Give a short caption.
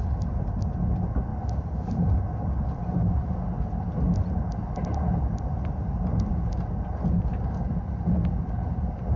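Running noise of the limited express Azusa: a steady low rumble from the moving train, with faint irregular clicks over it.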